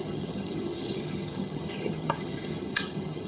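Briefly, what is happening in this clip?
Cooked rice being served from a pot onto a plate with a spoon: three sharp knocks and clinks of the utensil against the pot and plate.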